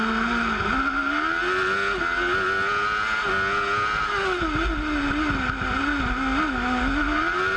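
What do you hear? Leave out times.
Onboard sound of a single-seater formula racing car's engine, its pitch climbing and dropping again and again as it accelerates, shifts gear and brakes, with a steady high-pitched whine underneath.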